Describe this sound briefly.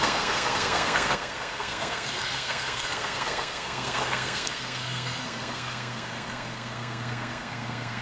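ET2M electric multiple unit passing at speed.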